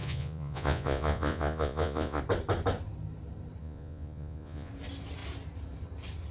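A quick, even run of about a dozen knocks or taps, some five a second, lasting about two seconds, then a few faint taps.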